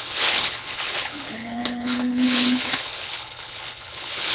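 Plastic bag and wrapping crinkling and rustling as raw fish fillets are handled and unwrapped. About one and a half seconds in, a woman gives a short, level hum lasting over a second.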